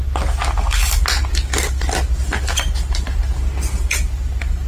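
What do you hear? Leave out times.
Paper stickers being peeled from their backing and pressed onto a paper card: short, scattered soft crackles and rustles, over a faint steady low hum.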